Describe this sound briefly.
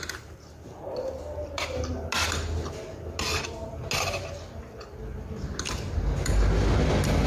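Metal spoon and fork clinking and scraping against a plate as they gather cooked cassava leaves, in separate sharp clinks.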